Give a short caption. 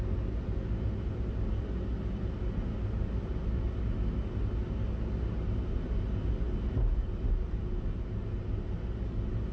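Moving resort tram heard from inside the cabin.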